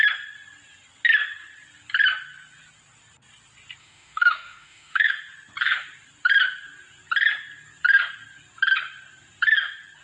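Long-tailed macaque giving a series of short, sharp calls, about a dozen, each sharp at the start and then tailing off. After a pause about two and a half seconds in, the calls settle into a steady run of roughly one every three-quarters of a second. This is a monkey's call to others of its troop, used as a lure.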